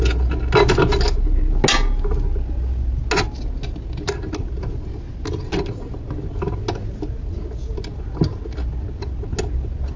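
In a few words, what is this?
nut and bolt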